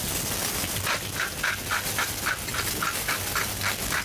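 A spice mill twisted in quick strokes, about three to four grinding crunches a second starting about a second in, seasoning the searing poussin roulade. Under it, olive oil sizzles in the pan.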